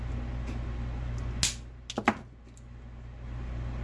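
Small metal clicks of hand pliers and orthodontic wire being handled: one sharp click about one and a half seconds in, then a quick run of three or four, over a low steady hum.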